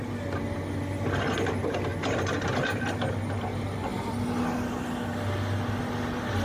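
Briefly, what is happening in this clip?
Hydraulic excavator working: its diesel engine runs steadily.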